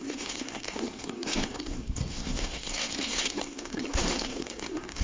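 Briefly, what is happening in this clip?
A plastic sack crinkling and rustling as sawdust is pressed and packed into it by hand.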